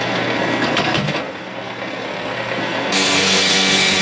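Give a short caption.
Wood-Mizer LT70 bandsaw mill running steadily.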